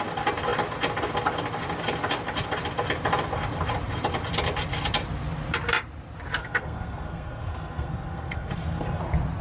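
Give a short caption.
Small metal clicks and knocks of hand work on a pickup's steel bed: bolts being taken out and rivet nuts being set with a red-handled hand rivet-nut tool. Sharp clicks come irregularly over a steady low background rumble.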